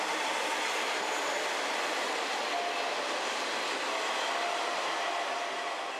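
KiHa 120 diesel railcar running past close by on the platform track: a steady rushing noise of wheels on rail and engine, easing off slightly near the end.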